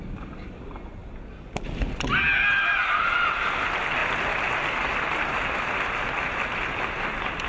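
A bamboo shinai strike cracks about one and a half seconds in. It is followed at once by a kendo fencer's long, high-pitched kiai shout, then by sustained applause from the crowd.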